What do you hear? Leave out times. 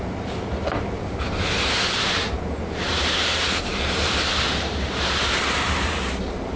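Hands sliding across a desk mat's fabric surface to smooth it flat.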